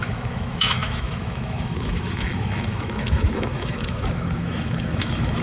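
Two sharp metallic clinks from a dog leash's snap hook knocking against the collar hardware, about four seconds apart, over a steady low rumble.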